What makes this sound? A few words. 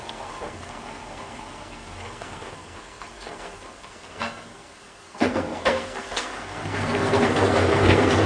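elevator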